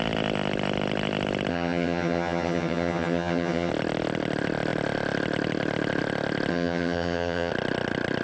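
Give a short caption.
O.S. Max 35 R/C two-stroke glow engine turning a 10x6 propeller, throttled back from about 10,000 rpm.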